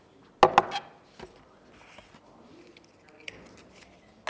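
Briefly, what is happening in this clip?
Unboxing handling noise: a plastic phone charger and cardboard box parts knocked and set down on a table.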